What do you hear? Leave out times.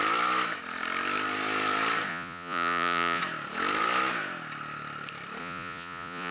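BSE J1 enduro motorcycle engine being ridden hard.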